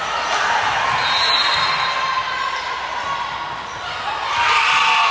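Indoor volleyball game sounds: the ball being hit and bouncing on the hard court amid a mix of voices, echoing in a large hall.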